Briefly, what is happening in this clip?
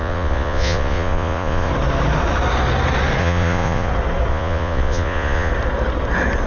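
Honda CB125F's single-cylinder engine idling steadily with the bike stopped: a low, even rumble.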